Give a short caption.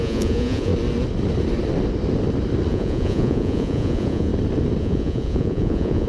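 2002 Honda CR250's two-stroke single-cylinder engine being ridden hard, heard close from the rider's helmet camera, its pitch rising and falling constantly as the throttle is opened and shut through the track's hills and turns.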